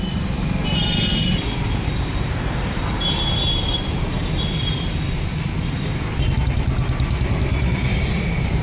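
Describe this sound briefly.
Street traffic noise from cars, motorcycles and auto-rickshaws, a steady low rumble with a few short high tones.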